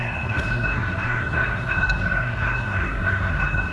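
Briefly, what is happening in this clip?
Diesel-electric locomotives running in a rail yard: a steady engine rumble with a whine that slowly rises in pitch.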